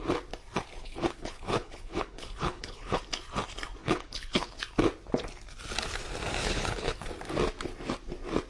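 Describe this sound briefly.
Close-miked crunching of passion-fruit ice being bitten and chewed: a dense, continuous run of sharp cracks and crackles.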